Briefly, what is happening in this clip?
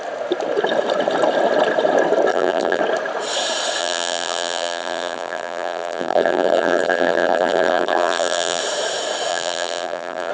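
Scuba diver breathing through a regulator underwater.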